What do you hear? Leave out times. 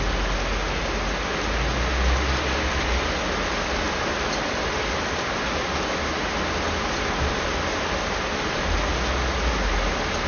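Steady rain falling: a dense, even hiss of many drops.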